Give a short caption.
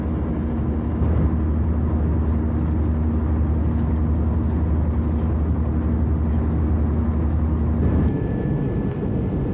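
Steady cabin noise of an Airbus A320-214 in cruise, from the engines and the airflow, heard from inside the cabin over the wing.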